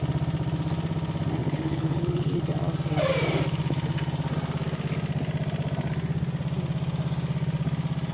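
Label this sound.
motorcycle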